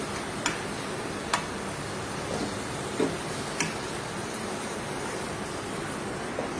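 Hot sunflower oil sizzling steadily in an aluminium pot as fried potatoes are lifted out with a slotted spoon, with about five short clicks from the spoon and pot.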